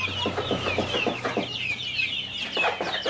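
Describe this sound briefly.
A flock of young KUB chicks, about 25 days old, peeping without pause: many short, high, falling cheeps that overlap one another.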